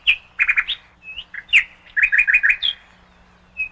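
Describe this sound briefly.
Small songbird chirping.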